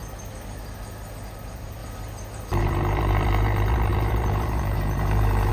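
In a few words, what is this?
boat engine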